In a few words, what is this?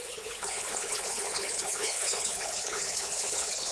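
water stream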